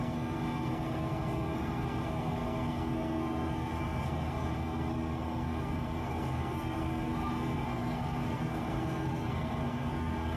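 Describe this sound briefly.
Boeing 737-800's CFM56-7B turbofan engines heard from inside the passenger cabin in the climb after takeoff: a steady drone with a low rumble and several held tones that pulse slowly and regularly as the two engines beat against each other.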